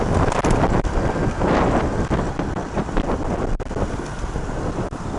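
Wind buffeting the microphone on a moving Hero motor scooter, over the scooter's running and road noise, with a brief louder swell about one and a half seconds in.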